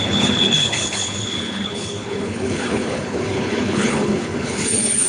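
Loaded coal hopper cars of a fast freight train rolling past on steel wheels, a steady loud rumble and clatter. A high wheel squeal rings for about the first two seconds, and a thinner, higher squeal comes near the end.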